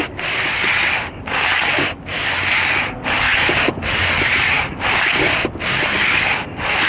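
Sandpaper on a flat board rubbed back and forth across the deck of a cast iron 2.3 L four-cylinder engine block, hand-resurfacing the head gasket face. It makes a hissing rasp in even strokes, a little more than one a second, each with a brief pause where the board changes direction.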